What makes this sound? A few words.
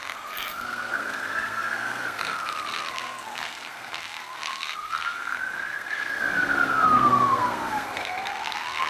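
siren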